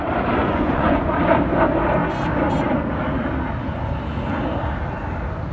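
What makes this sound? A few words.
jet engine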